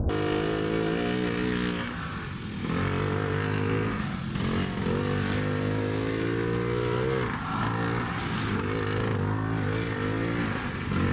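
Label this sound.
RC truck engine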